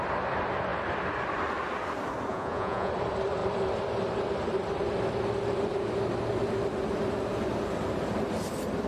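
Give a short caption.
A long freight train hauled by two EF class electric locomotives passing close by, its wagons rolling past in a steady, loud rumble of wheels on rail.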